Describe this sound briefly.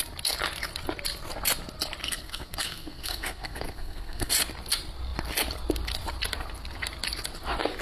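A person biting and chewing pickled chicken feet, with many sharp, crunchy clicks at an irregular pace.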